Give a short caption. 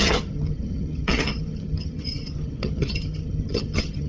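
Kitchen knife cutting an eggplant into cubes on a plastic cutting board.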